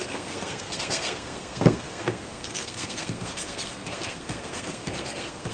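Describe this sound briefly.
Tip of a Zig glue pen scratching and rubbing across the back of a cardstock die cut, with light paper handling and a few soft taps.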